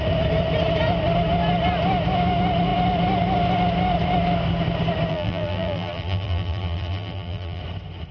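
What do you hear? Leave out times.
Dirt modified race car's V8 engine running at a steady, low speed, heard from inside the car.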